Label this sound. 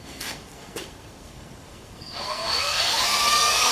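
power drill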